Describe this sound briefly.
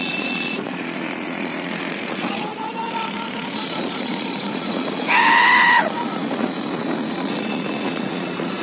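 Many motorcycles running together along a road, their engine noise steady.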